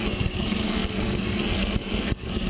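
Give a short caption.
Hexacopter's six electric motors and propellers whirring steadily in flight, heard up close from the camera mounted on the craft.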